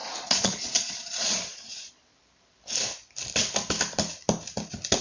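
Soft breathy, rustling noise, then after a short pause a run of quick, irregular clicks, several a second.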